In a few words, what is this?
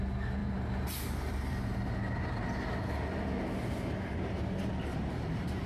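freight train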